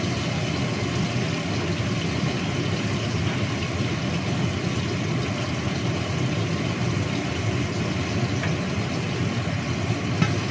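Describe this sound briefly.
Chillies frying in oil in a wok under a stainless-steel lid: steady sizzling over a low rumble.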